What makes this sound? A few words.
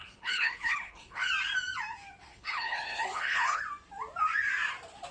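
child laughter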